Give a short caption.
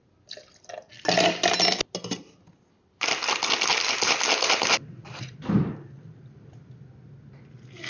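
Cocktail-making sounds: scattered clinks and taps of a spoon and tools against a steel cocktail shaker and a stone mortar, with a few louder clatters.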